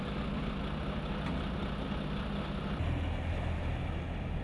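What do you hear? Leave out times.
Diesel engine of a Wirtgen W 150 cold milling machine running at idle, a heavy, steady engine hum.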